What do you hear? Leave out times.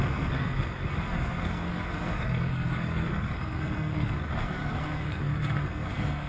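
Kawasaki ER-6n's parallel-twin engine running on the move, revs rising and falling through the bends in several sweeps, with steady wind noise over the microphone.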